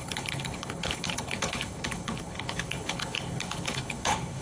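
Typing on a computer keyboard: irregular key clicks, several a second, with one louder clack about four seconds in.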